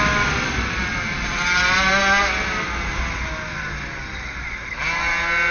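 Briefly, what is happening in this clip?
Minimoto's small two-stroke engine revving up along each straight and falling away into the corners, again and again.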